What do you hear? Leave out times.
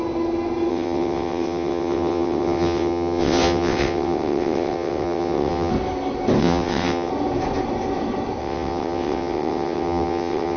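London Underground 1972 Stock train running, its motor whine rising slowly in pitch as the train gathers speed, with running noise from the wheels.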